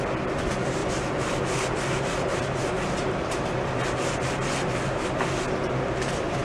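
A cloth rag rubbing quickly back and forth over a painted wooden snare drum shell, wiping off excess glue from a repaired crack, over a steady low hum.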